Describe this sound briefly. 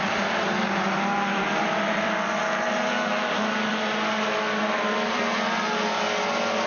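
A pack of front-wheel-drive Stinger-class compact race cars running hard on a dirt oval. Several engines overlap into a loud, steady din whose pitch keeps rising and falling as the drivers get on and off the throttle through the turns.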